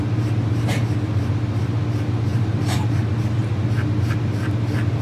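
Dachshund digging at a carpet with its front claws: short scratchy strokes, sharper ones about a second in and about three seconds in, then a quick run of lighter scratches near the end. A steady low hum runs underneath.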